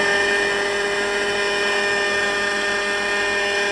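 JR Vigor radio-controlled helicopter hovering: its O.S. .61 two-stroke glow engine with a tuned pipe runs at a steady pitch, a high whine with the rotor.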